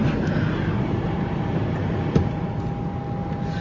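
Automatic car wash machinery running, heard from inside the car: a steady rumble and hiss, with a thin steady whine coming in about a second in and a single sharp click a little past halfway.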